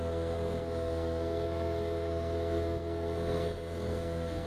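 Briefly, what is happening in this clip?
Outboard motor running at a steady cruising speed, pushing a small open boat along, with wind on the microphone.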